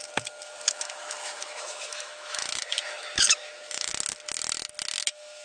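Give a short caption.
Clicks, knocks and short scrapes of metal parts being handled as a multi-step lathe pulley and V-belt are fitted onto the headstock's spindle shaft, with a faint steady hum underneath.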